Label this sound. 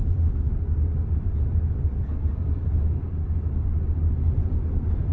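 car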